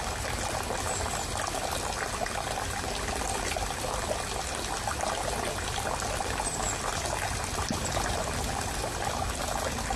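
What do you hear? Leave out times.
Steady trickling, running-water sound, even and unbroken.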